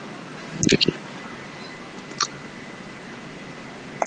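Computer mouse clicks in near silence: a pair about a second in, then a single click about halfway through.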